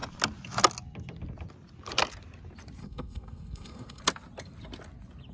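Pickup truck's hard tonneau cover being unlatched and lifted open: a handful of sharp latch clicks and knocks, the loudest about two seconds in, over a low steady rumble.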